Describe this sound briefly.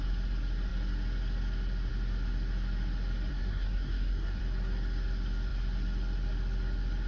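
Fishing boat engine running steadily at idle, an even drone with a strong low hum and no change in speed.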